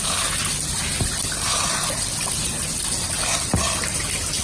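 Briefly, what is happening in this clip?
Steady trickling and splashing of water into an inflatable paddling pool.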